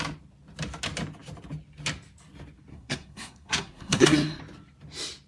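Hard plastic graded-card slabs clicking and clacking as they are handled and set down: a string of short knocks, with the loudest clack about four seconds in.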